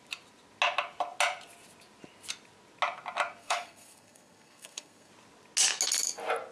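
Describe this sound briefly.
Steel lathe parts being handled by hand: scattered light metallic clinks and knocks.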